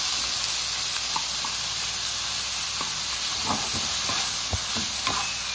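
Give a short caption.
Strips of bologna sizzling steadily as they brown in a cast-iron skillet.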